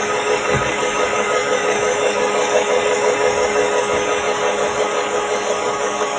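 Small LEGO Power Functions electric motor running steadily with a continuous whir, slowly driving the toy lift upward.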